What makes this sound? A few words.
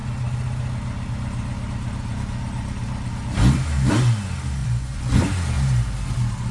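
motorcycle engine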